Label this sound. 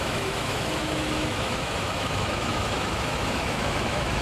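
tractor engine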